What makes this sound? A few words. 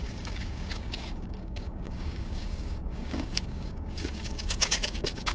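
hands scraping cement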